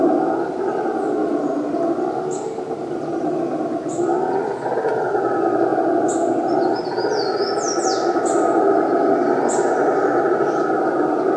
Estrada do Chapadão, Canela - RS, 95680-000, Brasil - Monkeys and birds in the Chapadão, Canela
Recorded on the Chapadão road, rural area of Canela, Rio Grande do Sul, Brazil, with Sony PCM-M10 recorder. The predominant sound is of monkeys known as bugios. Also heard are birds, dogs and chainsaws. #WLD2019
RS, Região Sul, Brasil, 18 July 2019